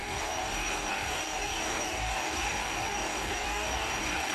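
Electric drill running gently and steadily, its bit boring into a stripped screw head on a motorcycle's front brake master cylinder reservoir cap. The motor's whine wavers slightly in pitch as it cuts.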